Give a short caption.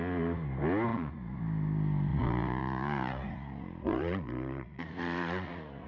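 2012 Honda CRF250R motocross bike's four-stroke single-cylinder engine revving hard and backing off again and again, its pitch climbing and dropping as the throttle is opened and closed around the track.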